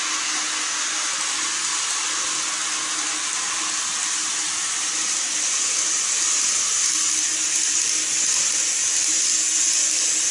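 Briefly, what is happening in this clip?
Model train running across a model truss bridge.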